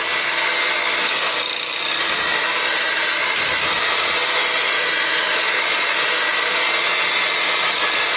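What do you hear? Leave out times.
Electric hand mixer running steadily, its beaters whipping thick cream soap paste in a slow-cooker crock.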